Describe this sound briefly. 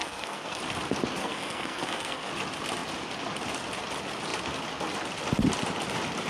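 Steady rain falling, an even hiss, with a few sharp taps of drops hitting close by.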